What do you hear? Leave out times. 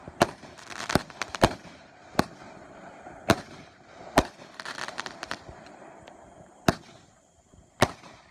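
Aerial firework cake firing shot after shot.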